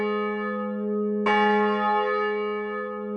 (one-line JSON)
{"title": "Chastre, Belgique - Chastre bell", "date": "2011-03-13 15:10:00", "description": "The bell of Chastre ringed manually. It's a very old and very poor bell.", "latitude": "50.61", "longitude": "4.64", "timezone": "Europe/Brussels"}